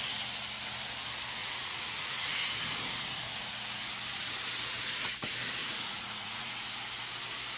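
Truck-mounted carpet extractor's cleaning wand working commercial carpet: a steady rush of vacuum suction and hissing hot-water spray that is steaming, over a steady low hum. A single click about five and a half seconds in.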